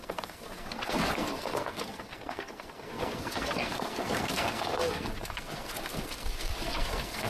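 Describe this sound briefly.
Crunching of rocks and crackling of dry brush as a Ford F-150 pickup rolls slowly down a steep rocky slope on its brakes, with scattered clicks and scrapes of brush against the body.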